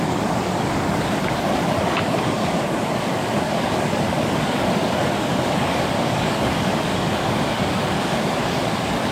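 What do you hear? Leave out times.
Ocean surf breaking and washing in over a beach of rounded cobbles.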